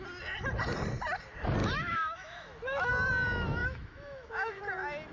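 Two women laughing and squealing on a swinging slingshot ride, their high voices rising and falling throughout, with bursts of wind rumbling on the microphone as the capsule swings.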